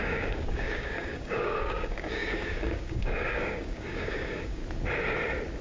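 Mountain biker's heavy, rhythmic breathing, about one hard breath a second, over a steady low rumble of wind and tyres on the trail.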